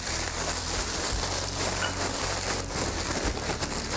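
Corn flakes crushed by hand inside a plastic zip-top bag: crinkling plastic and crackling cereal, over a steady sizzle from a pan on the stove.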